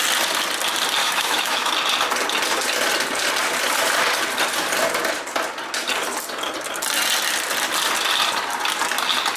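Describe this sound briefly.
Many glass marbles rolling and clattering down a plastic marble run made of Duplo blocks. The rattle is dense and continuous, with a few brief lulls.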